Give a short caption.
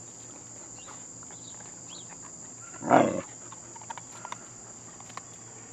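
Insects trilling steadily in a constant high-pitched drone, with a few brief louder noises from the puppies and the wire fence.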